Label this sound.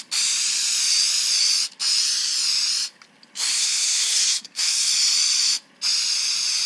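spray can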